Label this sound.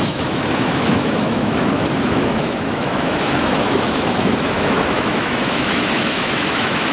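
sea waves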